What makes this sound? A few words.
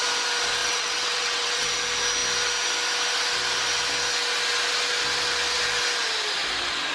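angle grinder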